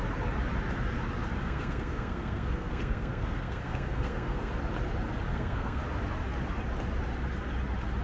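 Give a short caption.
Busy city street ambience: a steady rumble of road traffic, with faint voices of passers-by.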